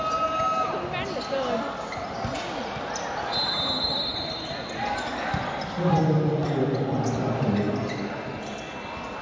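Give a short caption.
Live basketball game sounds: a basketball bouncing and knocking on the court amid players' and onlookers' shouts, with a few short squeaks.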